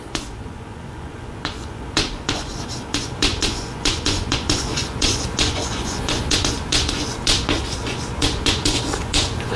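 Chalk tapping and clicking against a chalkboard as capital letters are written: an irregular run of sharp taps that begins about two seconds in and goes on until just before the end.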